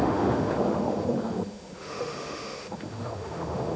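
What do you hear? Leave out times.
Scuba diver breathing through a regulator underwater.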